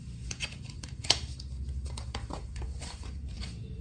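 Paperboard box of an eyeshadow palette being opened by hand: scraping and rustling of the packaging, with a sharp click about a second in.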